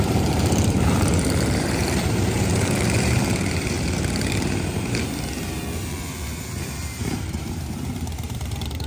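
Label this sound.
motorcycle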